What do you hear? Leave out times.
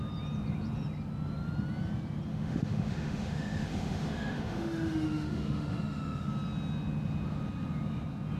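Electric motor and propeller of a radio-controlled Dynam Hawker Hurricane model whining in flight overhead, the pitch gliding up and down as the plane swoops past, over a steady low rumble.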